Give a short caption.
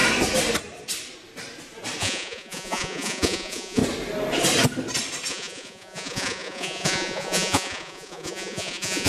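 Indistinct voices in a large echoing hall, with a few sharp thuds of arrows striking a foam target boss.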